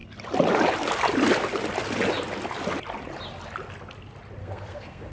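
Pool water splashing and sloshing as a person moves through a swimming pool: a run of swishing splashes starting about half a second in, then fainter lapping and small splashes in the second half.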